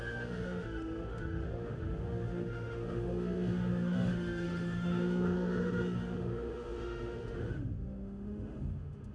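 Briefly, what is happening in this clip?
BMW M3 Competition's twin-turbo inline-six revving hard, its pitch climbing, holding and dropping again and again as the car is driven hard through corners.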